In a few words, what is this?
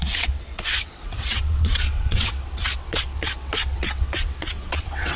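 scraping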